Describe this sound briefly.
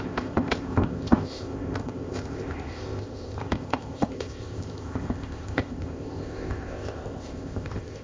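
Light metal clicks and clinks of gears and parts shifting inside an aluminium VW transaxle case as the carrier assembly is held up and the idler gear is turned by hand to line up with the reverse gear shaft.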